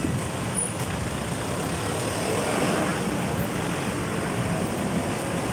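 Road traffic passing close by: cars driving past in a steady wash of traffic noise that swells a little about halfway through.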